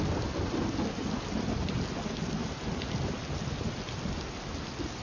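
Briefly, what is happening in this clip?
Heavy rain falling steadily.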